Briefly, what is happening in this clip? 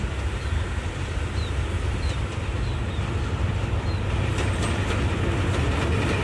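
Diesel-electric locomotive GE No. 4050 hauling a container freight train.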